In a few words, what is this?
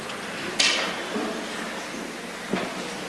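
PA buzz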